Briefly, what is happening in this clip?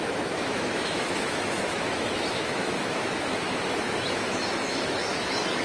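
Creek water rushing steadily over a shallow, rocky riffle.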